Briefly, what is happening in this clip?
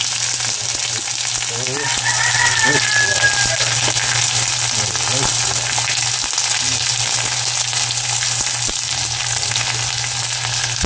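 A series of sharp ticks over a low steady hum.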